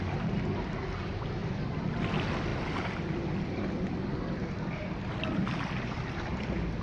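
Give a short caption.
Wind on the microphone and gentle waves lapping at a rocky shore, a steady hiss with a few soft swells.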